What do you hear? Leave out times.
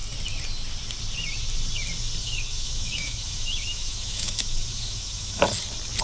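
Outdoor insect chorus, crickets or similar.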